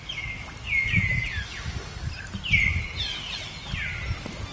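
Baby macaque crying in distress, a run of short high-pitched squeals that each slide down in pitch, several in quick succession.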